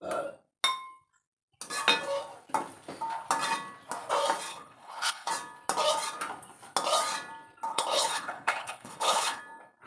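Metal spatula scraping and clinking against a steel wok while scooping cooked food out into a bowl: a few clinks, then from about two seconds in a run of short ringing scrapes about twice a second.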